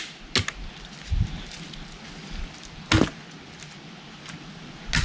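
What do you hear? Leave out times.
Hatchet blade striking a log, chopping firewood.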